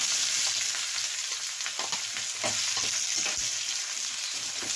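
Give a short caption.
Cubed tindsi (round gourd) and green chillies sizzling loudly in hot oil.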